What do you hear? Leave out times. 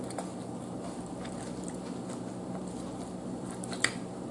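A metal fork clinking and scraping faintly against a plate, a few short clicks spread through.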